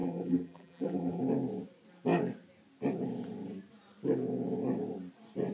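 Basset hound growling in a run of short growls, each under a second long and about a second apart, with a sharper bark-like burst a little over one and a half seconds in.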